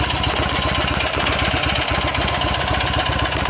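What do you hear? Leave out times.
BSA A65 650 cc parallel-twin motorcycle engine, freshly rebuilt. It runs with the revs rising and falling as the bike rides slowly and pulls up.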